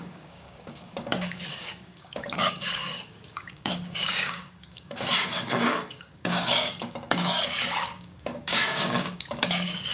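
Stainless steel ladle stirring a thin curry in a metal pan: repeated scraping strokes against the pan, a little more than one a second.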